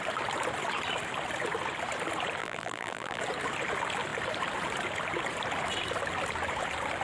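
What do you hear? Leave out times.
River water flowing steadily, a continuous babbling rush thick with small splashes.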